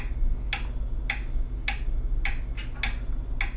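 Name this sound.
clock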